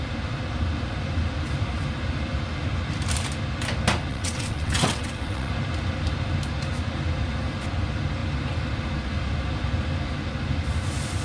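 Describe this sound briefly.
Steady low rumble of a kitchen range hood fan.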